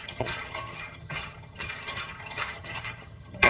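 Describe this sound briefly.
Wooden spatula stirring almonds and pistachios in ghee in a metal pan, the nuts scraping and clicking against the pan with a light sizzle.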